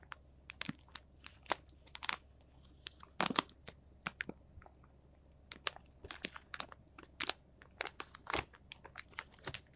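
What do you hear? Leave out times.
Plastic food packaging crinkling and crackling as it is handled and pulled open, a dense run of sharp crackles and rustles.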